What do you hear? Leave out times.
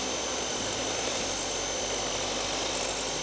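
Electric hand mixer running with its twin beaters whipping eggs and sugar in a glass bowl.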